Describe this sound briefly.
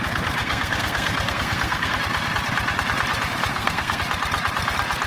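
Quick G1000 two-wheel hand tractor's single-cylinder Yanmar diesel engine running steadily with a fast, even chugging beat as it tills a flooded rice paddy.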